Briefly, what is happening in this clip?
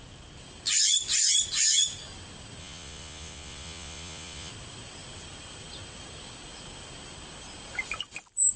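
Wild birds calling.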